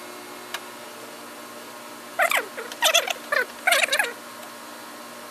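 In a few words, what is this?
hiss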